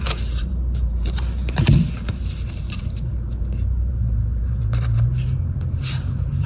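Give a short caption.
2022 Panini Prestige football cards being handled one at a time, each card sliding off the stack with a short papery swish.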